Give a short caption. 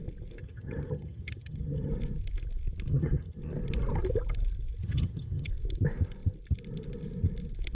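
Underwater water noise heard through a camera housing: a low rumble of moving water with many muffled knocks and gurgles as a speared fish thrashes on the spear shaft.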